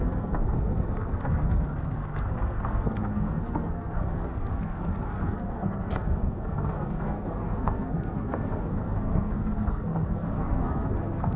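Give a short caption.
Steady wind rumble on the microphone with water rushing and splashing along a surfski hull as it is paddled through choppy water, rain pattering on the deck and water.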